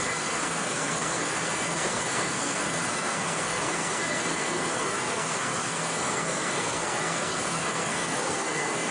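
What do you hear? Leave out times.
Steady industrial din of a car body shop: a constant hiss of machinery and ventilation over a low hum.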